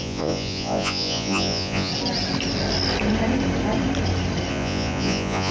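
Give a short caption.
Someone eating grilled fish close to the microphone: scattered small clicks and smacks of chewing, over a faint high steady hiss.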